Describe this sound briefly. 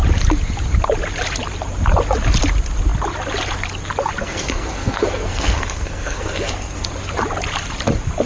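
Double-bladed kayak paddle dipping into and pulling through calm river water, stroke after stroke, with irregular splashes and drips from the blades over a steady low rumble.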